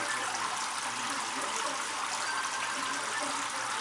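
Steady splashing of a pump-fed home-made rain chamber: water spraying from perforated plastic tubing and falling into a plastic tub of water, an even rain-like patter.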